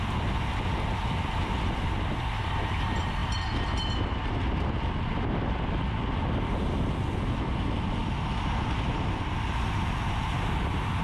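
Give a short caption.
Steady wind noise on a GoPro microphone carried on a bicycle at race speed, a heavy, unbroken rush with a thin steady whine running through it.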